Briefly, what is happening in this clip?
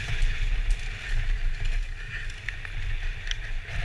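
Wind buffeting a helmet-mounted camera's microphone, mixed with tyres rolling and rattling over a dirt trail during a fast downhill mountain-bike descent.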